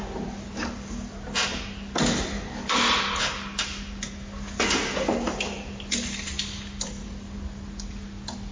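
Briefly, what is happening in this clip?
Scattered light clicks and taps of a screwdriver and cable cores being worked at an isolator switch's terminals inside a steel wall enclosure.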